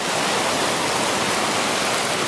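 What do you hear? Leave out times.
Swollen river in spate after two days of heavy rain, its white water rushing in a steady, unbroken noise.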